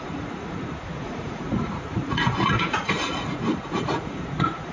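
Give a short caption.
Metal-on-metal clinks and knocks as a steel quill is handled and fitted into the bore of a 1937 Delta drill press's painted cast-iron head.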